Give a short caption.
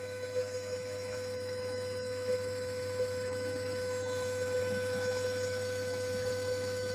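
3D printer running as it extrudes filament, its stepper motors and fan giving a faint, steady hum at a single pitch. Small irregular ticks sound over it.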